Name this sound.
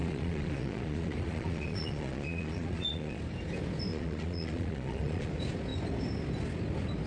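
freight train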